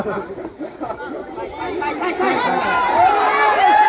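A crowd of schoolchildren chattering and calling out over one another, growing louder near the end.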